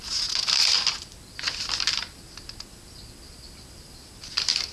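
Paper instruction leaflet being unfolded and handled, rustling in three short bursts: about a second in, again around two seconds, and once more near the end.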